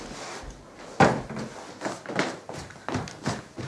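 Footsteps walking briskly indoors: about seven separate, uneven thuds starting about a second in.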